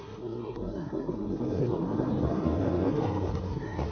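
Hyundai New Super Aerocity city bus engine getting louder as the bus pulls away and accelerates through a turn, heard from the front of the cabin, with a deepening rumble and road noise.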